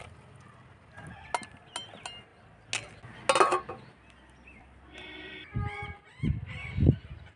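A metal plate clatters down onto a cooking pot as a lid, after a few lighter knocks. Then domestic fowl call several times.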